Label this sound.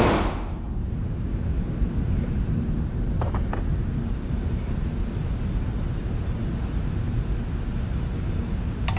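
gunshot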